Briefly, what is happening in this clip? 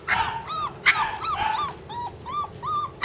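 Several border collie puppies barking in short, high-pitched calls that overlap one another.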